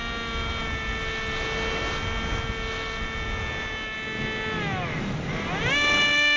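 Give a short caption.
Small electric motor of a foam RC F-22 model jet whining in flight, heard from the onboard camera with a rush of air.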